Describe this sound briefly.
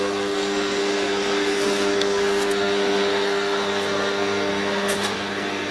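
Electric motor driving the chain-driven spit of a homemade spit-roast grill, running with a steady hum. A few sharp clicks sound over it.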